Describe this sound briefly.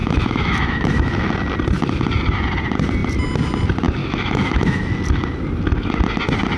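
Fireworks display: dense crackling and popping of bursting shells.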